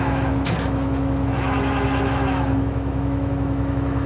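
Flatbed tow truck's engine and hydraulics running, a steady drone with a constant whine, as the winch is set to pull a car onto the bed. A single sharp click comes a little under a second in.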